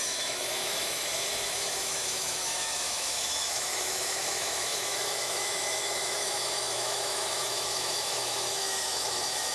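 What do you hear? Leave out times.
Festool TS 55 plunge-cut track saw cutting along its guide rail through a sheet of plywood, the blade set 26 mm deep so it also cuts into the sacrificial table underneath.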